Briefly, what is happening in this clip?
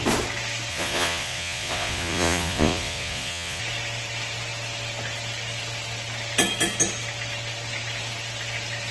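Steak sizzling in a hot frying pan, a steady hiss over a low steady hum.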